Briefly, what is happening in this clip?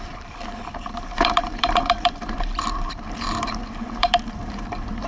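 Mountain bike ridden over rough dirt and grass: continuous drivetrain and chain rattling and ticking.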